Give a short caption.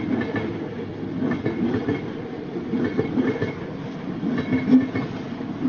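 A train passing close by.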